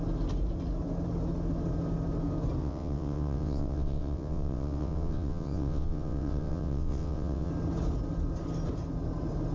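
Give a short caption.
Automated side-loader garbage truck's engine running steadily with a constant hum, and a few faint knocks over it.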